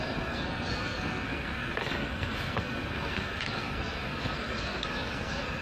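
A steady rushing roar, with a few sharp clicks and knocks as camp cookware is handled around a gas stove and collapsible kettle, and small birds chirping high above it in short falling notes.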